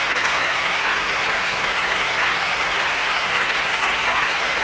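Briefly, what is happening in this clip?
Audience applauding steadily, with a faint low hum underneath.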